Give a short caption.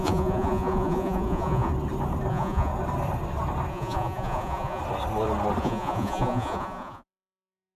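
Road and engine noise inside a moving car, picked up by a dashcam, with a steady hum and voices.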